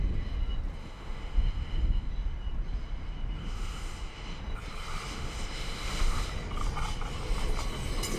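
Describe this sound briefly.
A High Capacity Metro Train, an electric suburban train, passing close by. A steady high whine comes first.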